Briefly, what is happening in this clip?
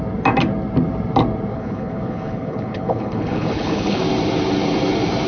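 Small metal lathe running with a nickel rod held in a collet.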